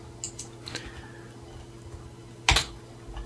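Clicks from a computer keyboard and mouse: a few faint clicks, then one sharp, louder click a little under three seconds in. A steady low hum runs underneath.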